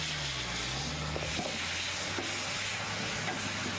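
Food sizzling and hissing in a large wok as it is stir-fried, a steady dense hiss. A steady low hum runs underneath.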